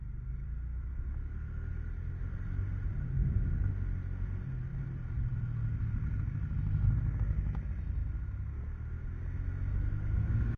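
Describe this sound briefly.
Motorcycle riding along a street, heard through a helmet-mounted camera.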